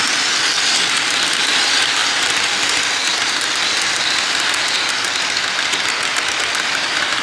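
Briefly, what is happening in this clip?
Model freight train rolling along the layout track: a steady rattling hiss of small metal wheels running over the rails and joints as locomotives and cars pass.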